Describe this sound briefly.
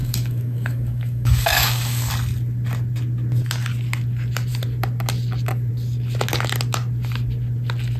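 Small foil candy-kit packets being torn open and crinkled by hand, in irregular bursts of tearing and rustling, over a steady low hum.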